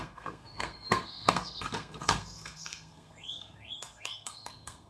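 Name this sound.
handling noise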